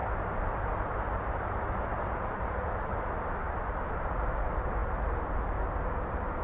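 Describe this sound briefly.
Steady low rumbling outdoor background noise, with a faint high steady whine and a few faint blips over it.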